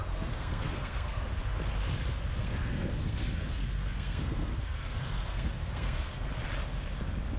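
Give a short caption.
Car on the move: steady road and engine rumble with wind buffeting the microphone.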